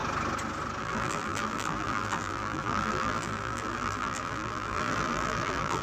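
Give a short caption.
New Holland tractor's diesel engine running steadily under way on a dirt track, heard from the driver's seat, with scattered short clicks and rattles.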